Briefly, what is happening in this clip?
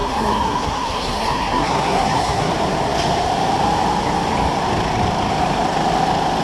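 Onboard sound of an indoor racing go-kart at speed: a steady motor whine that dips and climbs again with speed through the corners, over a rough low rumble.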